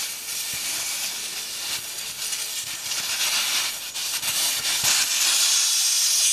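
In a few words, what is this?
tire valve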